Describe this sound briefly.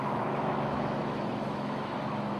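P-40 Kittyhawk fighters' piston engines and propellers making low passes: a steady engine drone.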